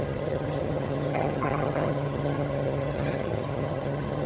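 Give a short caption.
Kitchen handling noises: a few sharp knocks and clicks.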